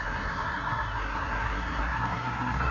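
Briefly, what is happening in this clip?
Several emergency vehicle sirens sounding at once from a police utility and fire trucks responding.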